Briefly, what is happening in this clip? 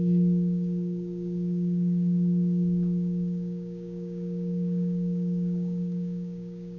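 Crystal singing bowl ringing a low, pure sustained tone with a slow wavering pulse, gradually fading as it rings out.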